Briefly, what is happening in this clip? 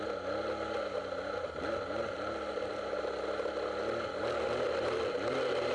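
Snowmobile engine running under way, its revs rising and falling.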